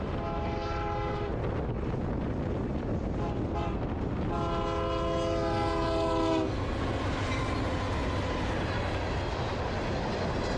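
Approaching freight train's air horn sounding a chord, one blast about half a second in and a longer one ending about six and a half seconds in, over a steady heavy rumble of the train and strong wind on the microphone. Near the end, freight cars roll past the crossing.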